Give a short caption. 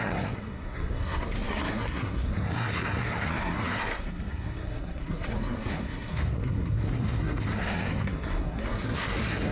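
Heavy wind buffeting the microphone of a skier moving fast downhill.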